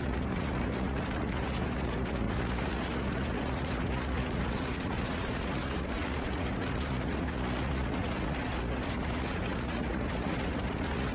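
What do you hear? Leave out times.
Motorcycle engine running at a steady cruising speed with an even, unchanging pitch, mixed with wind buffeting the on-board microphone.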